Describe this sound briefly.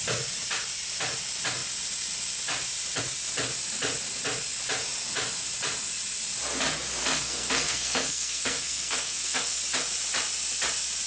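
Steady high hiss of insulation being sprayed from a hose and spray gun into a wall cavity behind netting, with a run of fast, irregular clicks throughout.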